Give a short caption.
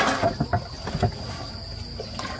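A steady high-pitched insect trill.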